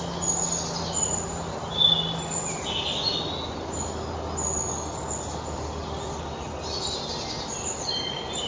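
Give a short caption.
Birds chirping and twittering in the background.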